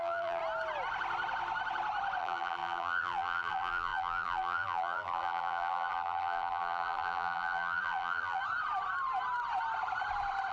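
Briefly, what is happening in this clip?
Several emergency-vehicle sirens wailing and yelping at once, their rising and falling sweeps overlapping.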